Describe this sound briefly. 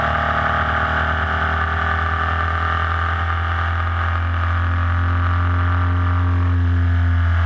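Formula Vee race car's air-cooled Volkswagen flat-four engine pulling hard, heard from the car's onboard camera.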